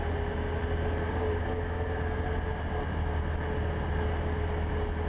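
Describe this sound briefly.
ATV engine running under way, heard from on board the quad, its pitch wavering with the throttle.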